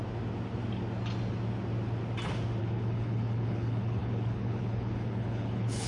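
Hankyu 8000-series electric train moving slowly alongside the platform, with a steady electrical hum. There is a short sharp hiss of air about two seconds in, and a loud burst of air hiss from the brakes begins near the end.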